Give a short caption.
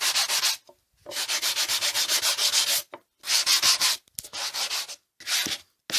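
Sanding wooden cut-out numbers made from reclaimed wood.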